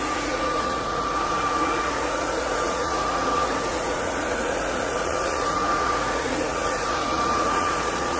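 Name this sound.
hair dryer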